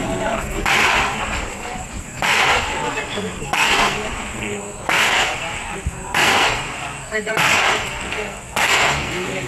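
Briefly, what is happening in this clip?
Nine gunshots from a shooter firing a course of fire on the range, each a sharp crack with a short ringing tail.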